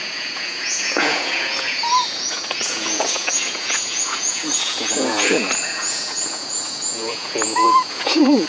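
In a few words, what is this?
insects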